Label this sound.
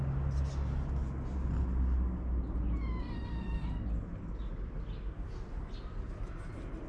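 cat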